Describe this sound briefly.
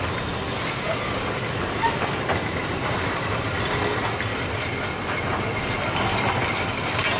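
Steam train hauled by a PB15 class 4-6-0 locomotive passing by on the rails.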